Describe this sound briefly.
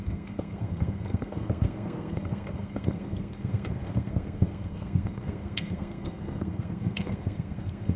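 Wood fire burning in an open fireplace: the logs crackle constantly with small clicks, with a few sharper pops standing out, over a low steady rumble.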